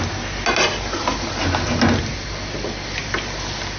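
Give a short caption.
Wooden spoon stirring chicken and bottle gourd curry in a frying pan, with a faint sizzle under it and scattered light knocks of the spoon against the pan.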